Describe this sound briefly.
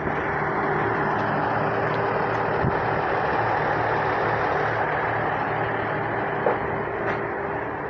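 Diesel railcar (Noto Railway NT300) standing at a platform with its engine running, a steady mechanical drone.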